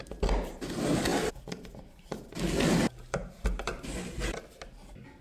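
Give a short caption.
Assembling an IKEA Marius steel-tube stool.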